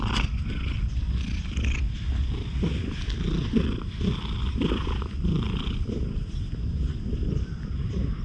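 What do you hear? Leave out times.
Brown tabby cat purring steadily, close up, while being stroked.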